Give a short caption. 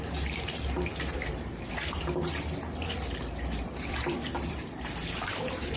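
Water running from a tap into a sink while soapy hands are rinsed under the stream, with a few louder splashes.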